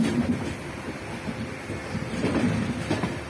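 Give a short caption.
Indian Railways passenger coach running along the track, its wheels clattering irregularly over rail joints and points under a steady rumble and rush of air, heard from the open coach doorway.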